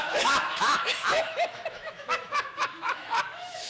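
A congregation laughing, several voices overlapping, loudest at first and dying away towards the end.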